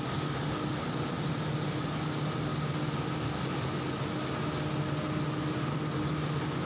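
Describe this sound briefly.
Mustard oil plant machinery running steadily: a continuous loud mechanical din with a steady low hum that keeps on without a break.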